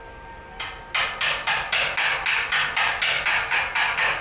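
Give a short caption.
Power drill boring into a concrete slab in short runs.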